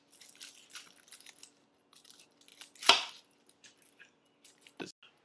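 Small kitchen knife cutting garlic cloves on a wooden cutting board: faint scraping and light clicks, with one sharp, louder knock a little after two and a half seconds in and a smaller one near the end.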